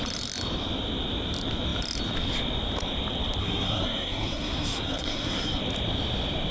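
A steady, high-pitched chorus of crickets trilling at dusk, with a few faint clicks over it.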